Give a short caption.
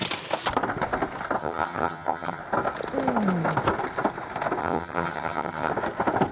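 Heavy rain coming down hard: a dense, loud, continuous patter of drops striking a surface.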